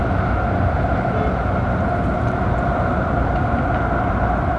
Maribor, Slovenia - one square meter: holes in the wall
holes is the concrete wall that forms one border of our recording space add their own resonance to the soundscape. all recordings on this spot were made within a few square meters' radius.